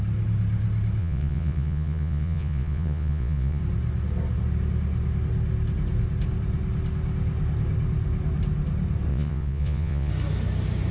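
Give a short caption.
A vehicle engine running steadily at a low, even pitch, with a few faint light clicks over it.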